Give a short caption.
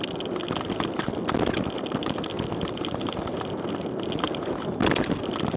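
Mountain bike riding fast over a rough, muddy dirt trail, heard through a Garmin VIRB action camera's microphone: a steady rush of tyre and ride noise with frequent sharp knocks and rattles from the bumps.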